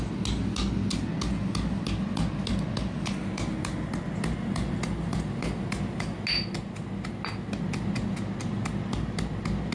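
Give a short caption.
Slate pencil pieces being crushed and ground with a pestle in a stone mortar: a steady, rapid crunching and grinding, with sharper clinks now and then as the pestle strikes.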